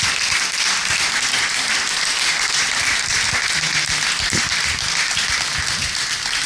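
Audience applauding steadily, many people clapping at once.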